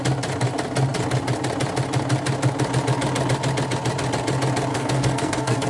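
CNY portable computerized embroidery machine stitching out a design: a rapid, even clatter of needle strokes over a steady motor hum, running smoothly without hesitation.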